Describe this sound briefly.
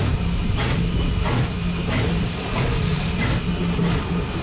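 Norfolk & Western 611, a 4-8-4 steam locomotive, running under way: its exhaust beats at the stack (stack talk) over a steady low hum.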